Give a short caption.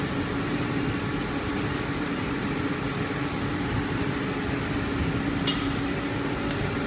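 Steady machine hum from a conveyor-fed laser marking machine running, with a few faint, light ticks now and then.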